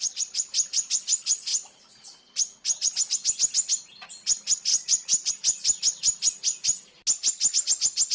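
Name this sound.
sunbird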